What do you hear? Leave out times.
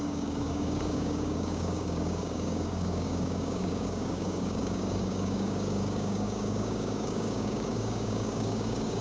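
Small engine of a homemade single-ski snow scooter running steadily under way.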